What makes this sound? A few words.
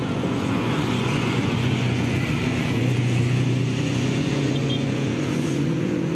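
motorcycle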